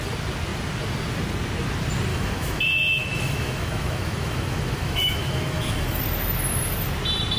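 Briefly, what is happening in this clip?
City street traffic heard from the open top deck of a double-decker bus: a steady rumble of engines.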